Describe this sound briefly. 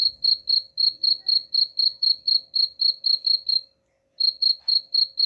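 Cricket chirping.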